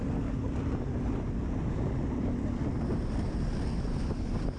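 Wind noise on the microphone and water rushing and spraying as an inflatable towable tube is pulled at speed across choppy water, with a steady low hum underneath for the first three seconds.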